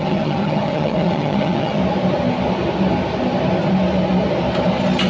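Homemade oil-fired stove burner running, its blower fan giving a steady hum as the oil flame burns. There is a single sharp click about five seconds in.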